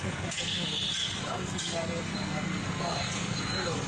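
A man speaking over a steady low rumble of road traffic.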